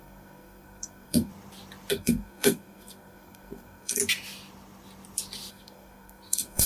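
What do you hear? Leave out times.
Small plastic building bricks and parts clicking and clattering as they are handled and pressed together: irregular sharp clicks, with a few short soft rustles between them.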